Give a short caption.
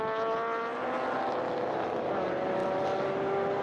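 Several historic racing cars at full throttle, their engine notes overlapping and rising as they accelerate away through the gears.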